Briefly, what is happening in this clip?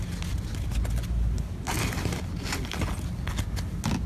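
Trading cards being handled, sorted and stacked on a paper-covered table: faint soft clicks, taps and rustles of card edges.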